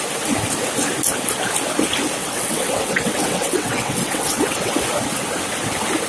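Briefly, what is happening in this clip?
Shallow river running steadily over stones, with small splashes and a few sharp clicks as fish are scaled with a knife on the rocks and washed in the water.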